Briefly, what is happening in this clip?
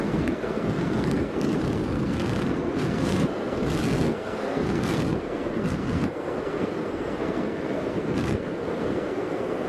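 Heavy wind buffeting on the onboard camera microphone of an RC flying wing in fast, low flight, with a thin steady whine from its electric motor and propeller underneath.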